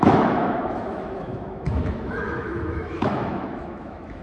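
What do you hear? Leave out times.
Padel rally: the ball being struck by rackets and bouncing off the court and walls, about nine sharp hits at uneven intervals, each ringing out in a large reverberant hall. Players' voices are heard between shots.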